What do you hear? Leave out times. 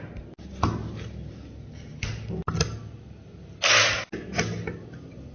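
Parts of a rusty Astra 4000 Falcon pistol knocking against plastic as it is taken apart.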